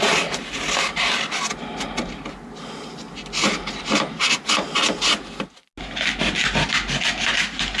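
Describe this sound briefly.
Cardboard rubbing and scraping against sheet metal as a template is pressed into a van's rear corner and traced with a marker: runs of short, scratchy strokes.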